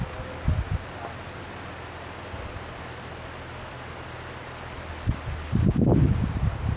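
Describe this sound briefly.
Night-time outdoor ambience: a steady high insect trill over faint hiss, with a few low thumps.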